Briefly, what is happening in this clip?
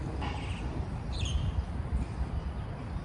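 Wild birds chirping in short, scattered calls over a steady low rumble.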